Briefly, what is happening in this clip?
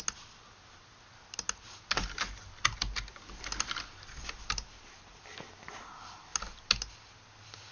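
Irregular, scattered clicks of a computer mouse and keyboard, about a dozen over the stretch, with a faint low hum behind them.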